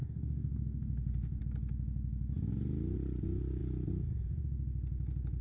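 Can-Am Outlander ATV engine running under throttle on a muddy climb, its pitch falling and rising as the rider works the throttle, with a few short clacks from the rattling machine.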